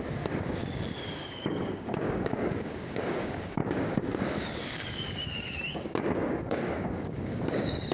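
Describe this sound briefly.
Fireworks display: dense, continuous crackling and popping with bangs from the aerial bursts and fountains.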